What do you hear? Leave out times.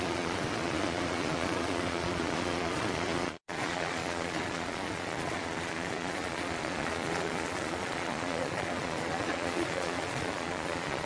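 Heavy rain pouring down steadily, a dense even hiss.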